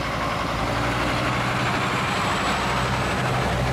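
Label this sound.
train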